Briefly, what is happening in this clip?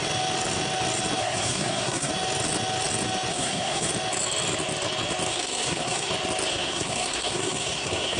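Electric hand mixer with twin beaters whipping double cream in a glass bowl.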